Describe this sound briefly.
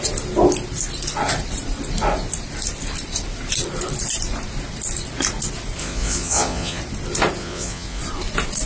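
Dry shells of dried shrimp crackling and snapping in short crisp clicks as they are peeled by hand.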